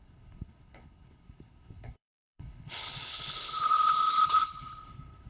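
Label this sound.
locomotive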